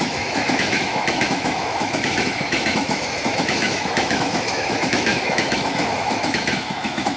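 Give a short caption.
Passenger train hauled by two EP2K electric locomotives passing close by.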